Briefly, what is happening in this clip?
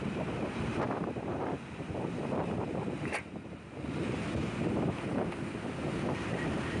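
Wind buffeting the microphone of a moving motorcycle, with the motorcycle's engine and the surrounding traffic running underneath.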